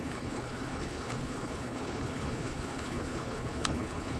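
Steady background hiss with a low hum, broken by two faint clicks as the plastic case of a handheld radio is handled and snapped together.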